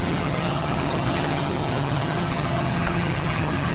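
Truck engine sound running steadily, a low hum that steps up slightly in pitch about two-thirds of a second in.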